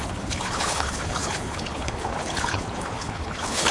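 Shallow water splashing and trickling as a polar bear wades and pushes its muzzle and paws through a lagoon, with small irregular splashes that grow louder near the end.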